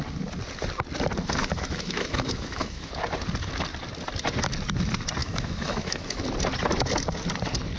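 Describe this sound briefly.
Mountain bike rolling down a rough, stony singletrack, heard on the rider's camera: a steady rush of wind on the microphone with constant rattling and knocking as the bike runs over stones.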